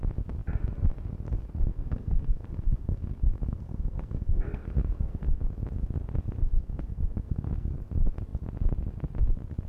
Anyksciai, Lithuania, in the crack of ice
contact microphones placed in the crack of ice on a bank of river